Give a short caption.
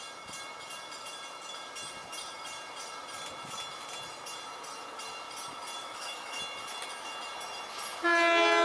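An approaching train: a faint steady tone with many overtones grows slowly louder.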